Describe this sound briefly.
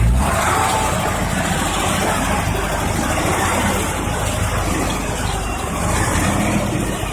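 Mitsubishi Fuso ten-wheel dump truck's diesel engine running as the truck manoeuvres.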